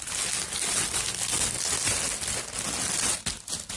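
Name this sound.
plastic bag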